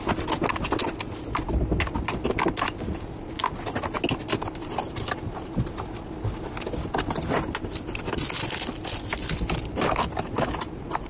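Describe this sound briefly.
Small items being handled, sorted and set down on a desk: irregular clicks, taps, clinks and knocks of plastic and metal objects, with some rustling.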